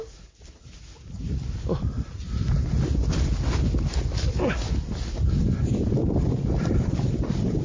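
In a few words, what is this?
predator call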